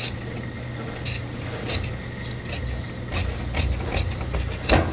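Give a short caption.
Tailor's shears cutting through dark coat cloth in short strokes, each snip a sharp click with the blades rasping through the fabric.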